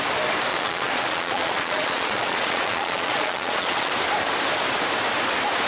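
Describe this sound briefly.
Waterfall: a steady, even rush of falling water. A few faint high chirps are scattered through it.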